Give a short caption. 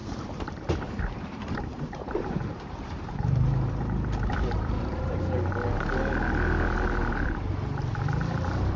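Wind and choppy water against a small boat, with a few sharp knocks from lobster pots being handled.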